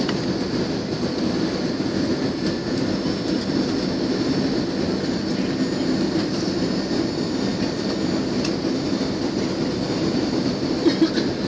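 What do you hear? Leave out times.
Steady airliner cabin noise during the landing approach: jet engine and airflow noise heard from a window seat.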